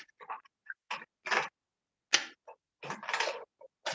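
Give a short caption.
Ice cubes clattering out of a plastic tub into a blender jar.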